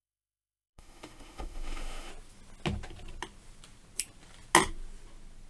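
Handling sounds at a sewing machine after a seam: a soft rustle of fabric being drawn out, then a few sharp clicks and snips as the threads are cut with scissors, the loudest about four and a half seconds in.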